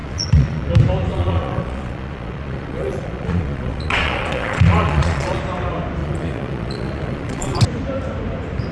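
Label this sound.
basketball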